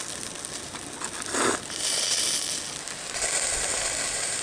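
Chicken pieces sizzling and crackling on a mesh grill over hot charcoal, a steady hiss that grows louder from about two seconds in. A short, sharp burst of noise comes about one and a half seconds in.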